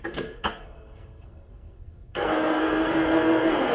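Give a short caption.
Metal clanks from pulling the pins of an ATV's front-mount snow plow mount.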